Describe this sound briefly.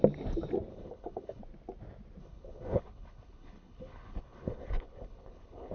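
Recorded underwater.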